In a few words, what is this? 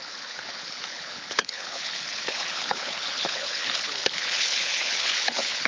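frying pan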